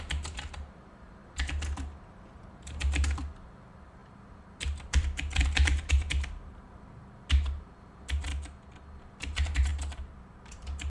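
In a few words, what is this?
keyboard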